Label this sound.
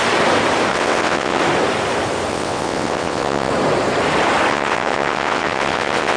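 ocean waves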